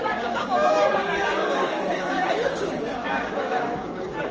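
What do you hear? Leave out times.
Several people talking at once in a large room, overlapping chatter of voices.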